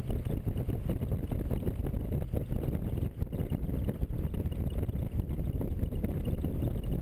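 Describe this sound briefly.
Steady engine drone and wind rush from a vehicle cruising along a road, picked up by a camera mounted on the vehicle.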